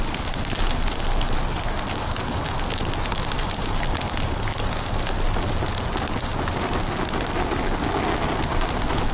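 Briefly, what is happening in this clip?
Redwood model house burning fully ablaze.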